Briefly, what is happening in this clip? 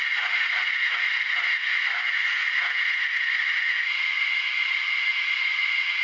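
Simulated steam sound from a sound-fitted model steam locomotive standing still.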